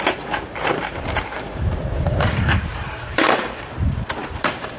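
A skateboard's wheels rolling on asphalt, then one loud sharp clack about three and a half seconds in as the board comes down on the ground in a boneless, and another lighter click about a second later. A few light taps of steps come first.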